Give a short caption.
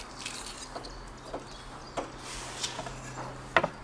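Scattered clinks and taps of metal skewers and cutlery against ceramic plates as grilled chicken is pushed off the skewers and served.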